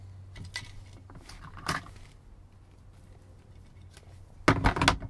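Plastic walkie-talkie casing being handled and pressed together: a few light clicks, then a cluster of louder knocks near the end, over a low steady hum.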